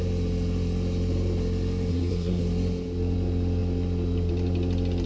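Boat outboard motor running steadily at trolling speed, a loud even hum. Near the end a faint, fast, even ticking comes in over it.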